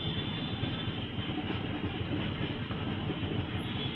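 Auto-rickshaw's small engine idling while the rickshaw stands still, a steady rapid clatter heard from the passenger seat.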